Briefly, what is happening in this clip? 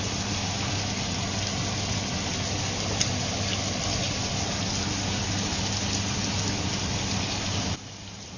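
Masala frying and sizzling in oil in a pressure cooker pot.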